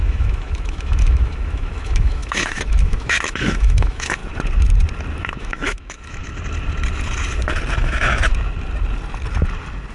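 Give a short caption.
Land yacht sailing over sandy ground, heard from a camera fixed to its frame: a loud, uneven low rumble with wind on the microphone, broken by frequent rattles and knocks from the frame and wheels.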